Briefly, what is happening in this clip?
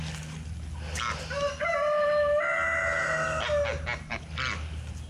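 Domestic geese honking several times.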